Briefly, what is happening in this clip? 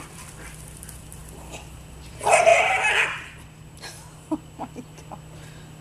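Dogs at play.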